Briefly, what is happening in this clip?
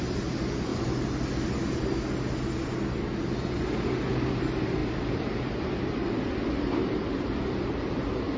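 New York City subway train running.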